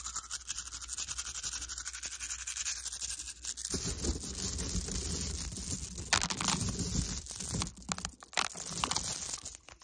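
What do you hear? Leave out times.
Fast, close-miked ASMR trigger sounds made by hand: a dense run of quick clicks and rattles.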